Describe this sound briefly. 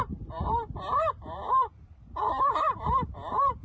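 A man imitating geese with his voice alone, no call.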